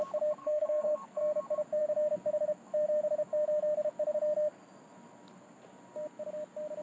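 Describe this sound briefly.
Morse code (CW) tones from a Mountain Topper MTR4B QRP transceiver: a single-pitch tone keyed rapidly on and off, carrying a contest exchange of call signs, names and member numbers.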